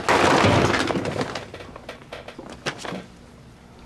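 A brief rustling hiss that fades over about a second, then a few faint light clicks and taps, like handling noise in a quiet room.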